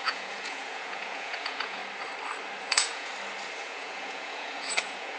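A few light metallic clinks, about four spread out, as a machined aluminium block and plate are handled and set in a milling-machine vise, over faint steady background noise.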